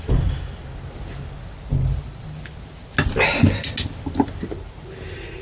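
A few faint, scattered clicks and knocks of metal tools and engine casing being handled, with a short cluster of them about three seconds in.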